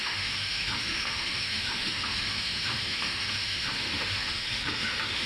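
Automatic EE-core transformer assembly and taping machine running: a steady hiss over a low hum, with light, irregular clicks and clacks from its pneumatic cylinders and moving parts.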